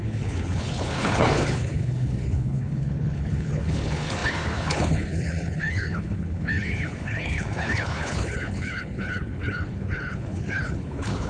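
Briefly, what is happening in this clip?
Gulls calling.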